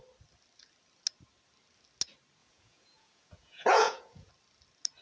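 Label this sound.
dog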